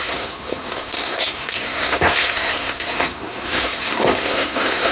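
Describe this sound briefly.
A disposable diaper and baby clothes rustling and crinkling as a diaper is changed, with scattered sharp crackles.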